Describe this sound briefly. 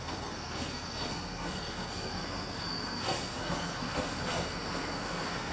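Two EMD diesel locomotives running light, with no cars, approaching and passing close by.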